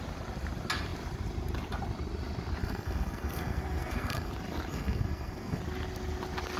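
Propane tank bracket on a Toyota forklift swung back into place, with a sharp metal clunk about half a second in and another click a few seconds later. A steady low rumble runs underneath.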